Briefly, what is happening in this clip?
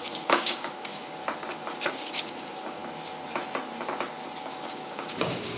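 A metal utensil stirring flour and water into a shaggy dough in a wooden bowl: irregular scraping, with many sharp clicks and knocks as it strikes the bowl. A faint steady hum runs underneath.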